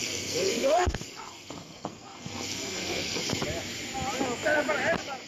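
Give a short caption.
Ringside crowd shouting and calling out over one another, with a few thumps.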